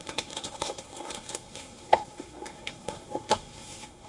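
Cellophane shrink wrap crinkling and crackling as it is peeled off a trading-card box, in scattered small crackles with a sharper snap about two seconds in.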